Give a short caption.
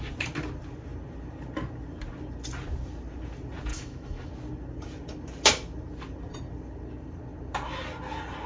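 Cooking clatter at a stove: a saucepan, utensils and cupboard doors knocking and clinking, over a steady low hum.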